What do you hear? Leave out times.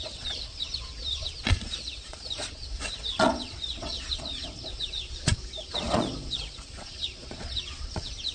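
A hand hoe chopping into soil and dragging loose earth out of a trench.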